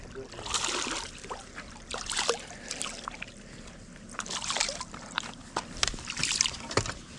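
Light splashing and scattered short clicks and knocks as a small bass is reeled in through shallow water and landed on a concrete boat ramp.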